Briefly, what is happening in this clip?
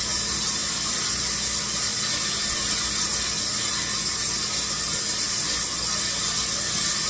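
Kitchen tap running steadily into the sink as raw chicken legs are rinsed under it.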